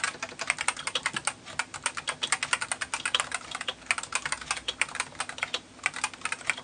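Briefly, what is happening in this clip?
Typing on a Realforce RGB keyboard with Topre electrostatic capacitive switches: fast, continuous keystrokes, broken by a few short pauses.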